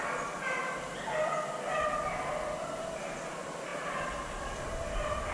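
A pack of beagles baying and yelping while running a rabbit, several voices overlapping without a break.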